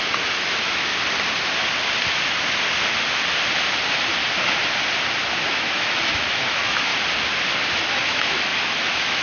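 Steady rushing hiss of a waterfall's falling water, even and unbroken, with a few faint clicks over it.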